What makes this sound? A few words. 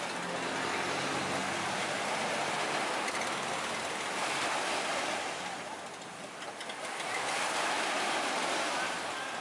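ocean waves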